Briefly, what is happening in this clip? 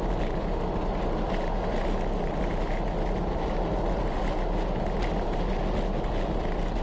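Steady, loud wind noise buffeting the rider's camera microphone as the bicycle descends at speed, mostly deep rumble.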